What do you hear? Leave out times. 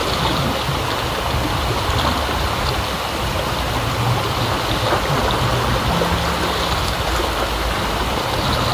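Sea waves washing against the rocks at the foot of a sea cliff.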